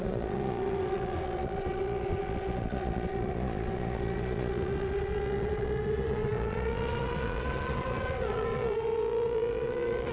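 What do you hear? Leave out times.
Yamaha R6 inline-four sportbike engine at high revs under race throttle, its pitch sliding down and climbing again, with a few abrupt drops as it shifts up while accelerating onto the straight, over heavy wind rush.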